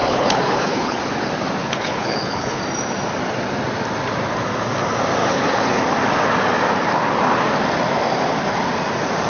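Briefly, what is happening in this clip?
Road traffic noise: a steady rush of passing vehicles that swells and fades several times as cars go by.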